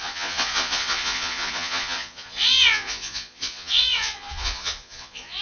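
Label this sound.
cat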